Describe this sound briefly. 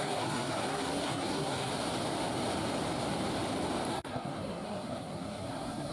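Ocean surf breaking and washing up the beach, a steady wash of noise with some wind on the microphone.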